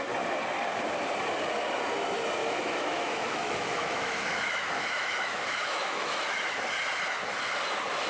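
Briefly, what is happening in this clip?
Japanese level-crossing warning bell ringing in an even, repeating ding while electric trains pass the crossing.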